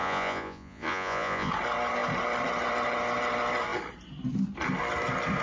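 Electric citrus juicer's motor whirring steadily as an orange half is pressed down on its spinning reamer. The motor stops briefly twice, about a second in and about four seconds in, as the reamer switches direction, with a few low knocks during the second stop.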